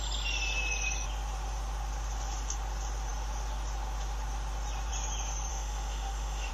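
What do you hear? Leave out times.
Outdoor wildlife-cam ambience over a steady low hum.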